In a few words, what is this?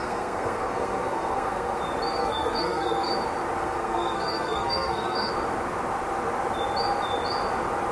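songbird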